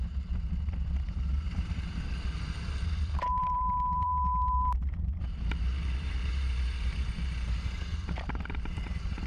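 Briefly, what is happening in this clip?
Suzuki DR800S Big's large single-cylinder engine running steadily as the bike is ridden over a dirt motocross track.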